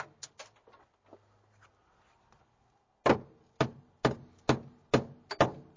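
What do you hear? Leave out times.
Hammer blows on the cut-off seat-mount bolts under a Kenworth K100 cab floor, knocking them free.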